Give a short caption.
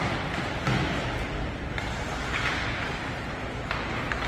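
Knocks and thuds from play in a team game, scattered irregularly over a steady background din.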